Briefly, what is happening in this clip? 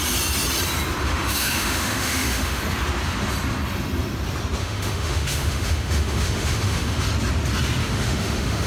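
Freight train of tank cars rolling past close by: a steady heavy rumble of steel wheels on rail with repeated clacks.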